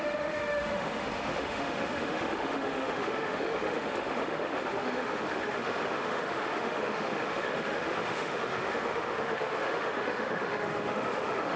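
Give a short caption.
Container freight train hauled by two ÖBB Taurus electric locomotives passing close by, its wheels and wagons making a loud, steady rolling noise.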